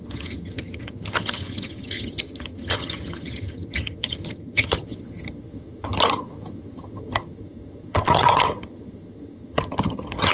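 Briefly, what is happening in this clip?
Hands squishing, pulling and folding glossy slime and soft clay, giving irregular sticky clicks and crackly pops.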